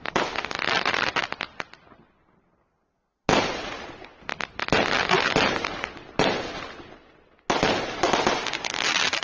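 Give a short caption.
Fireworks display: dense volleys of shell bursts and crackling, which stop abruptly a few times into brief near silence.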